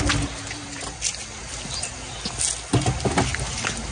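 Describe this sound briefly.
Footsteps and scattered light clicks and taps of people moving on brick paving.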